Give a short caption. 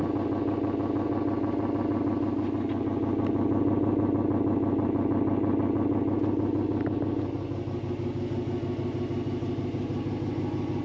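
Ram pickup truck's engine idling, heard close at the tailpipe and from underneath, a loud steady exhaust note with an even rapid pulse.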